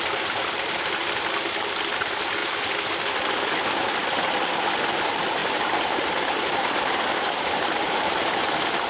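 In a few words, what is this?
water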